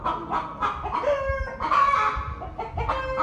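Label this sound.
blow torch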